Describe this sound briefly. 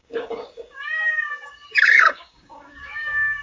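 Black-capped lory calling.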